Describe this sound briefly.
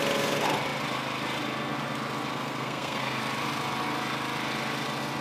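A motorized tool or machine running steadily.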